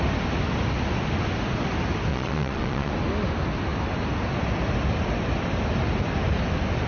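Steady rush of Niagara's Horseshoe Falls close to the brink, a dense, even noise of falling water, heaviest in the low end and unbroken throughout.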